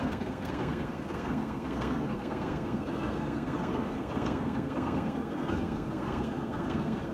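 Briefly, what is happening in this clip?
Steady low rumbling background noise, even throughout.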